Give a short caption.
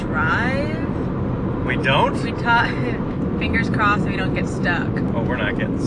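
Steady road and engine noise inside a car cabin at highway speed, with people's voices over it now and then.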